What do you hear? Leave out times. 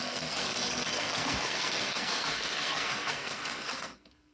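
00 gauge model locomotive pulling two coaches, its small electric motor whirring and its wheels rattling steadily over the track.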